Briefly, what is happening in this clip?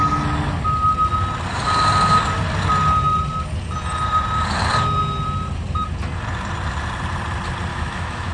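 XCMG XDE130 mining dump truck backing up, its reverse alarm giving repeated steady beeps over the drone of its diesel engine.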